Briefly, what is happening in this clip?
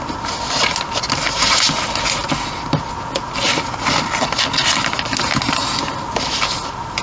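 Origami paper being folded and creased by hand: irregular crackling rustles and short, sharp scrapes as fingers run along the folds. A faint steady whine sits underneath.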